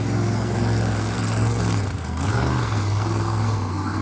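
Monster truck engine running hard and revving as the truck drives across a dirt arena, loud, with the pitch dropping briefly about two seconds in and then picking back up.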